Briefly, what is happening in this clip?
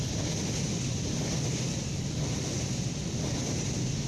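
Babaranjang coal train's open-top wagons rolling past close by: a steady, loud rumble of steel wheels on the rails.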